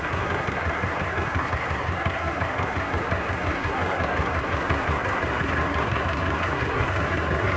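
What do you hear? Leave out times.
The 1924 Kissel truck's four-cylinder Durant engine idling steadily just after a cold start on the choke, with an even low beat.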